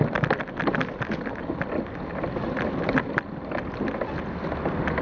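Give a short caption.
Trek Elite 8.6 mountain bike ridden over a bumpy, leaf-covered dirt trail, picked up by a GoPro on the bike: a continuous rattling rumble of tyres and frame with many sharp knocks over roots and bumps.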